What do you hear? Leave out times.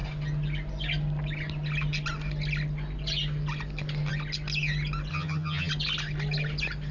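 Soft, wet flour dough being squeezed and kneaded by hand in a steel bowl, giving a run of irregular squelches and short squeaky smacks, over a steady low hum.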